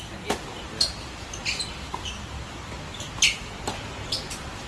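Tennis rally on a hard court: sharp pops of racquets striking the ball, the two loudest about three seconds apart, with fainter hits and bounces in between, over a steady low rumble.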